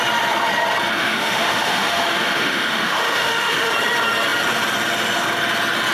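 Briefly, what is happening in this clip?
Light taps and scrapes.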